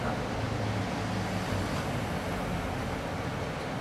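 Steady low hum and rumbling room noise.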